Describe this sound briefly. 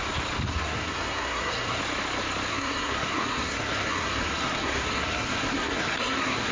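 Tracked Land Rover's engine running steadily as the vehicle is tested on its tracks.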